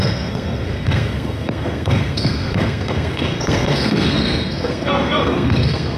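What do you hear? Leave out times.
Basketball dribbled and bouncing on a hardwood court in a large gym, a scattering of sharp thuds, over a background of players' and spectators' voices.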